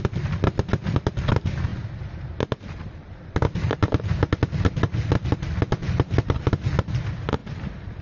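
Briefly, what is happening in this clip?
Daytime fireworks display: rapid, dense volleys of bangs from shells bursting into coloured smoke.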